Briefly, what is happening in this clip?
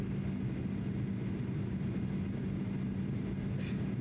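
Steady cabin noise inside a Boeing 737-800 in flight: the low drone of its CFM56-7B engines and rushing air, with a constant low hum.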